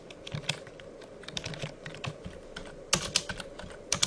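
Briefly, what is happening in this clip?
Typing on a computer keyboard: irregular keystrokes coming in quick clusters with short pauses between them.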